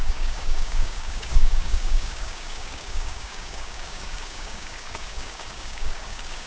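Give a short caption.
Stream water rushing steadily.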